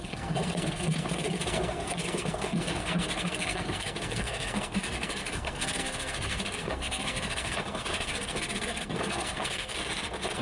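Water running from a wall tap onto a plastic poultry waterer as it is scrubbed by hand, with irregular knocks and scrapes of the plastic against the concrete floor.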